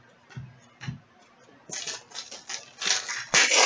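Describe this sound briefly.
Hockey trading cards being sorted by hand: cards flicked and slid against one another and set down, giving soft irregular clicks and ticks, with a few short rustling swishes. A faint steady hum runs underneath.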